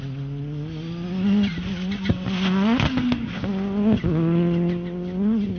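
600 hp rallycross car's turbocharged four-cylinder engine revving hard at full throttle, pitch climbing and then dropping and rising again at several gearshifts. Sharp cracks from the exhaust come around the shifts in the middle, and the engine is held at high revs near the end.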